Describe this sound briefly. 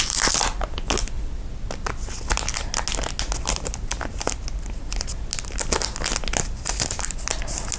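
A small cardboard earbud box being handled and torn open by hand: bursts of paper tearing and crinkling among scattered light clicks and scratches.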